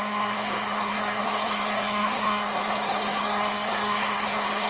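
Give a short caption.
Electric heat gun running steadily, its fan blowing with an even hum and hiss, as used to soften isolon foam petals for shaping.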